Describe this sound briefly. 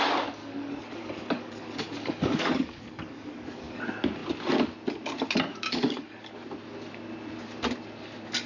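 Clatter of things being handled in an under-sink kitchen cabinet: scattered clicks and knocks.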